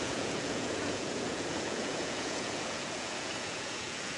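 Ocean surf breaking and washing in shallow water, a steady rush of foaming waves.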